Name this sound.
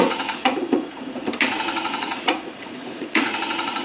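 payphone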